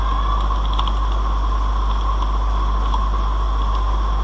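Steady electrical hum and hiss, with a few faint keyboard clicks as code is typed.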